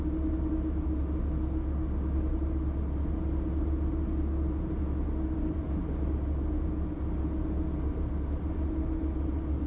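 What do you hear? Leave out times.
Car driving along a snow-packed road, heard from inside the cabin: the engine drones steadily over a deep, even rumble of tyres and road, with its pitch wavering slightly.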